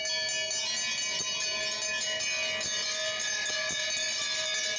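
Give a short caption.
Temple bells ringing continuously as a dense, steady wash of many ringing tones at one even loudness.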